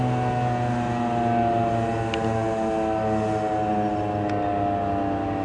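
Federal Signal 2001-130 rotating DC tornado siren winding down, its tone falling slowly and steadily in pitch.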